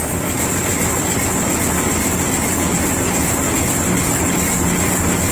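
Steady mechanical rumble and rattle of machinery running, with a steady high-pitched whine over it.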